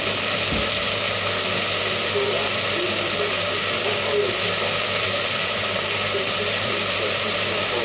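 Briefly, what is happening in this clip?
Chicken pieces sizzling steadily as they fry in a pan.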